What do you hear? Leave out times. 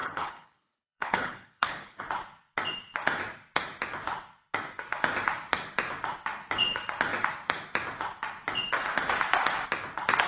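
Table tennis balls striking paddles and bouncing on the table.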